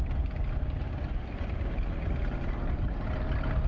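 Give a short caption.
M4 Sherman tank driving slowly across grass: its engine runs steadily under the noise of its steel tracks, with a faint thin whine over it.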